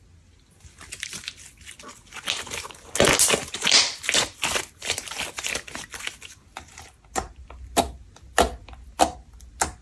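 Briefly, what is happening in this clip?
Slime being kneaded and stretched by hand, giving sticky crackles and clicking pops.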